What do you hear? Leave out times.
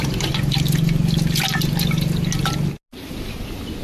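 Liquid trickling and dripping with small clicks.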